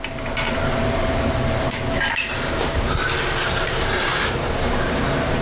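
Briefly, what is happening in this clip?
A metal caulking gun clicking and clanking as its trigger is squeezed and released, with several sharp knocks, over a steady rushing background noise.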